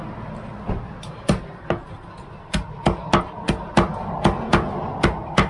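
Meat cleaver chopping a grilled chicken on a thick wooden chopping block: a dozen or so sharp chops, about two to three a second, starting after a second and ending about a second before the end.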